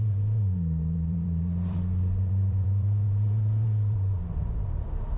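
A Suzuki Jimny JB74's 1.5-litre four-cylinder petrol engine is heard through an aftermarket Greddy dual exhaust from inside the cabin with the windows open. The engine pulls up through the revs, drops in pitch at a gear change about half a second in, climbs slowly again, then falls off as the throttle lifts near the end.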